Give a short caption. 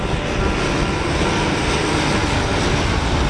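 Twin-engine turboprop plane's engines and propellers running steadily as it moves on the ground, cutting in sharply a moment in.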